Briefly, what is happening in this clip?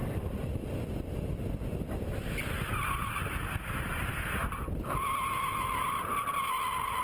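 BMW E36 328i drifting: its engine running hard under heavy wind rush on the body-mounted camera.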